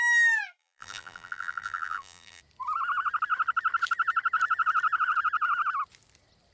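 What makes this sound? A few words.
goat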